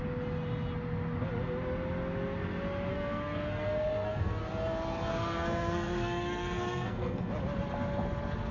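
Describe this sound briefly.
Road and wind noise inside a car's cabin at highway speed.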